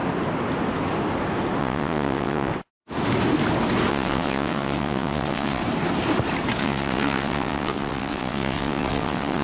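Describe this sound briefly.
Fast-flowing river water rushing steadily, the stream still running high after a flood.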